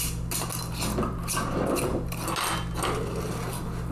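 Metal screw bands clinking and scraping against the lids and glass of filled mason jars as they are set on and twisted down by hand: a scatter of light, irregular clinks.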